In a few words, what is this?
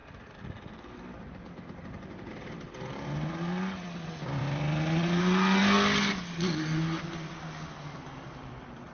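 motorcycle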